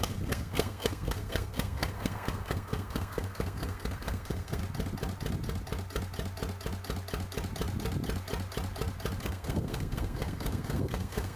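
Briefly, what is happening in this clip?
Tangye VCDF1 single-cylinder stationary diesel engine running steadily, with an even, regular beat of firing strokes.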